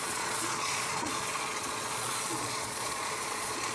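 Chicken leg pieces and tomato puree frying in a nonstick pan on a high flame: a steady sizzle while they are stirred with a wooden spatula.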